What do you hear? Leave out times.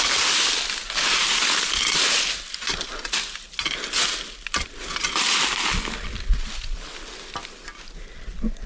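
Footsteps crunching and rustling through dry leaf litter and undergrowth, in uneven bursts with a few sharp clicks between them.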